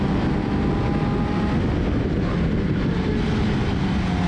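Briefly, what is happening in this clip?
Reliant 750cc OHV four-cylinder engine of a Jeffrey Mk3b historic sports racing car under hard acceleration, its note climbing through the revs and dropping back at gear changes and braking, several times over. Wind and road rush fill the open cockpit behind it.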